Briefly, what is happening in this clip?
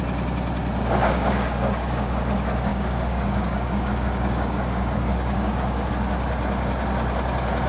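Tractor engine running steadily, driving an Amazone ZA-M Novis 1500 fertiliser spreader with its spreading discs turning.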